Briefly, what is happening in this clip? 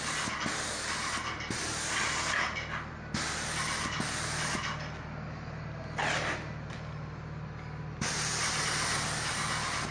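Vonder airless paint sprayer firing through a 517 tip at about 1,800 psi: a loud hiss of spray that comes in bursts as the gun is triggered and released.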